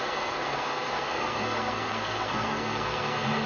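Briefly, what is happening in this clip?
Small brass gas jeweller's torch burning with a steady hiss while its flame heats a sterling silver ring for soldering.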